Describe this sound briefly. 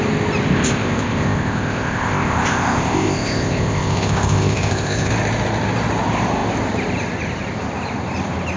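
Outdoor ambience: a steady hiss with the low hum of vehicle engines swelling and fading as they pass, and short high bird chirps.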